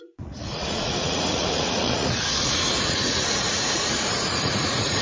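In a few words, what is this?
hair dryer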